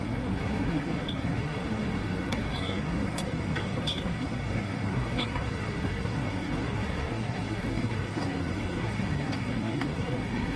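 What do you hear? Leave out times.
Steady fan-like mechanical hum of a workshop, with a few light metallic clicks from the orange shop press and bearing driver as a differential bearing is pressed.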